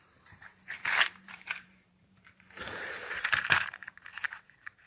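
Handling noise: rustling and scraping close to the phone's microphone, a short burst about a second in and a longer rustle with a few small clicks around three seconds in.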